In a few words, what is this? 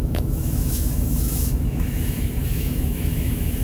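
car wash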